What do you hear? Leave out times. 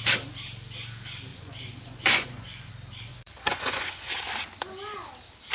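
Steady, high-pitched insect chorus.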